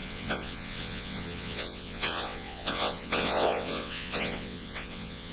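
Dried bamboo shoots frying in hot mustard oil in a metal kadhai, with a steady sizzle. A metal spatula scrapes across the pan in about six sharp strokes between one and a half and four and a half seconds in.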